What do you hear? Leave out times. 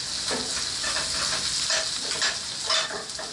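Vegetables sizzling in frying pans on a gas range, with metal scrapes and clinks as a cook stirs and tosses them in a pan.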